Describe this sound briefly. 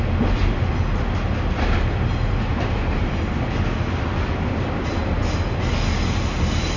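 Class 142 Pacer diesel railbus heard from inside the carriage while under way: the underfloor diesel engine drones steadily with the rumble of the running train.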